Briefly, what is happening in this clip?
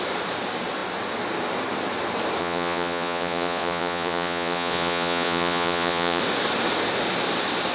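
Ocean surf breaking on a beach.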